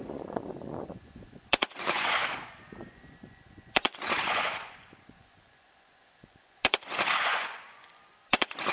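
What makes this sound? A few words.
pistol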